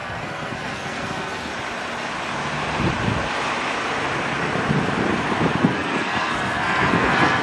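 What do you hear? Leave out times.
Road traffic.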